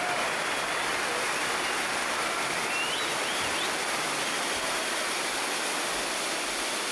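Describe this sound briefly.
Garden waterfall spilling down a rock face.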